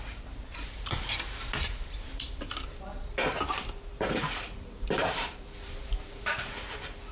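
Metal spoon and fork clinking and scraping against ceramic plates and a soup bowl while eating, about seven separate clinks spread over several seconds.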